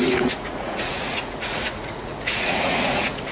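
Aerosol cooking-oil spray can hissing in several short bursts with brief gaps between them, oil being sprayed onto hot grill grates to re-season them.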